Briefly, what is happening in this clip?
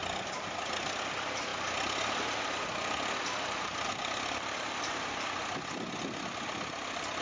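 Old farm tractor engine running slowly as the tractor inches along a tipping balance-beam platform, mixed with crowd voices.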